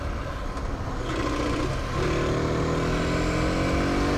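Mondial SMX 125i supermoto's single-cylinder engine accelerating, its pitch climbing steadily through the second half after a short break about two seconds in, with wind rushing on the helmet microphone.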